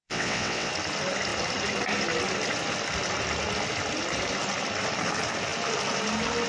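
Tomato-onion masala bubbling and sizzling faintly in a pan, with potato slices being added and stirred in with a wooden spoon. The sound starts abruptly just after the start, and there is one sharp knock about two seconds in.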